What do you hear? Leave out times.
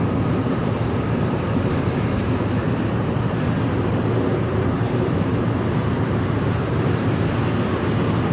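Deep, steady engine drone of a passing ro-ro cargo ship, a low hum with a noisy wash over it that holds level throughout.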